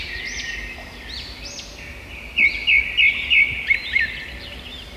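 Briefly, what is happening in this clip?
Small birds chirping, many short quick notes overlapping.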